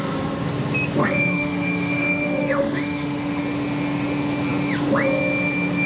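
Laser cutter's head moving along its gantry: three long motor whines, each rising in pitch, holding steady for a second or two, then falling away, over a steady machine hum.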